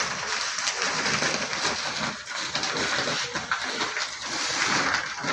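Printed plastic sack rustling and crinkling without a break as it is handled and a rat snake is worked into it.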